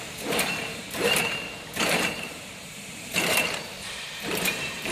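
Reverse-twist barbed wire making machine running in manual mode: its gears and twisting mechanism clatter in a repeating cycle, about one burst of clanks every second, many with a short high metallic ring.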